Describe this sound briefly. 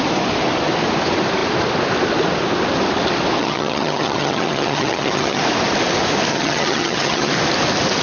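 A small mountain stream rushing over rocks, a steady wash of water.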